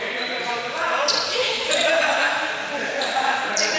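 Teenagers' voices and calls echoing in a large sports hall, with a ball bouncing on the gym floor a few times.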